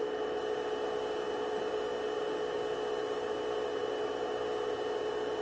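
Steady room tone: an even hum with a constant mid-pitched drone, a thin high tone and a light hiss, unchanging throughout.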